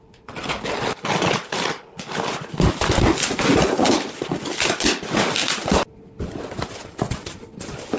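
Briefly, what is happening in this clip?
A cardboard box being opened and unpacked.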